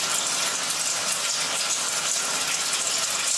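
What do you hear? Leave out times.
Steady rushing, water-like noise, the sound played for a stage dance, with faint low thuds now and then.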